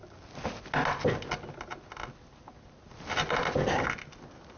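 Pressure flaking of flint with a copper-tipped tool on a wooden anvil: sharp clicks as small flakes snap off the edge. There are two about half a second in and a quick cluster of several a little past the middle.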